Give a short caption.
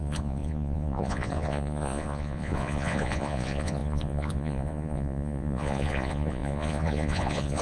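Hands sloshing and squelching through shallow muddy water and soft mud.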